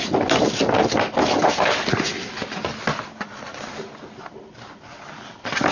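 Vinyl LP being handled and slid into its paper inner sleeve: paper rustling and scraping with short sharp brushes, quieter for about two seconds before the rustling picks up again near the end.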